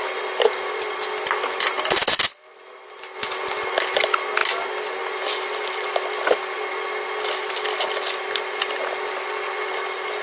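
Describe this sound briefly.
Handling noise of a ribbed auxiliary drive belt being worked over the engine's pulleys by hand: scattered light clicks and knocks over a steady faint hum.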